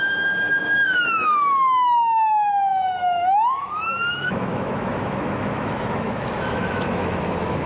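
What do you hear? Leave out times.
Emergency vehicle siren wailing: one slow rise, a hold and a slow fall.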